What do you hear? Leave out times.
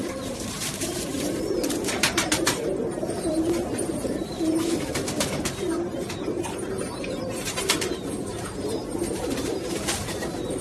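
A loft full of domestic pigeons cooing, many voices overlapping in a steady low warbling chorus. A few brief rustling noises come now and then.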